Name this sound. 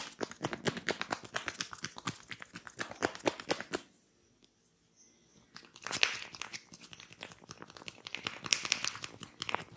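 hand tapping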